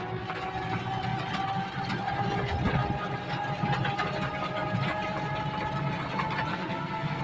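Electric rickshaw's drive motor whining steadily as it moves along the road, over a low rumble from the vehicle, heard from inside the cab.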